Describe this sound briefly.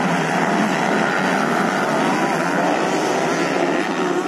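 A large pack of motocross bikes racing away together, their engines blending into one loud dense din.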